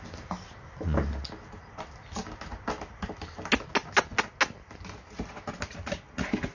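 Irregular sharp clicks and taps, coming thickest and loudest from about three to four and a half seconds in.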